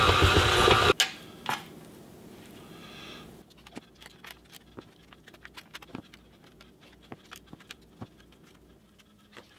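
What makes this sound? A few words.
stand mixer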